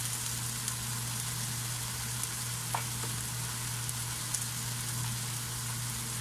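Sliced onions, tomatoes and green chillies sautéing in oil in a nonstick kadai: a steady, even sizzle with a few faint ticks.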